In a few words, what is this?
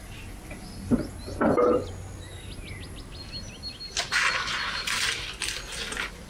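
firewood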